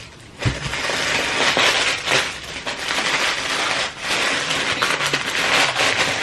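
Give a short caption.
Orange plastic mailer bag crinkling and rustling as it is handled and opened by hand, with a few sharp crackles of the plastic.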